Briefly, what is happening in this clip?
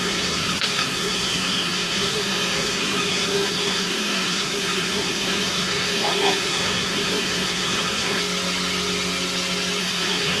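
A steady machine hum with several fixed low tones.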